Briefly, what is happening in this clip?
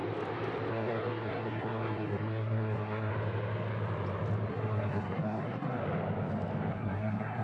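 A mixed formation of Red Arrows BAE Hawk jets and Merlin-engined Spitfires and Hurricanes flying past together: a steady drone of piston engines and jet noise.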